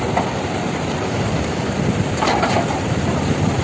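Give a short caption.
Steady rushing of a mountain river, with a few sharp knocks and clicks over it.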